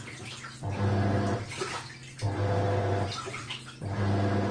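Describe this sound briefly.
Toshiba Star Crystal Drum 5K washing machine in its wash cycle.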